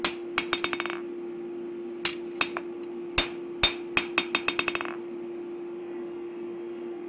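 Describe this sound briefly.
Hand hammer forging a red-hot steel knife blank on an anvil to set the plunge line.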